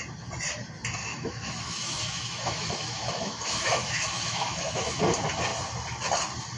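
A few light clinks and knocks of kitchen utensils over a steady low hum, the loudest knock about four and a half seconds in.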